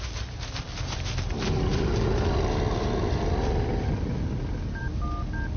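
Three short mobile-phone keypad beeps, each a pair of tones, a little after four and a half seconds in, as a number is dialled. Under them a low rumbling drone swells up about one and a half seconds in.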